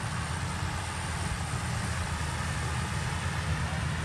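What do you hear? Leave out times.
Crawler combine harvester running as it cuts rice.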